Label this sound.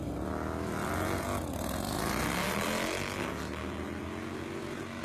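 motorcycle engine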